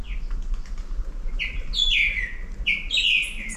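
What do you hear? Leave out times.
A songbird singing in two phrases of quick chirps, each sweeping downward.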